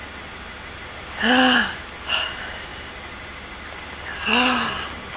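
Two short, drawn-out cooing vocal sounds, each rising and then falling in pitch, traded in play with a baby, over a steady low hum.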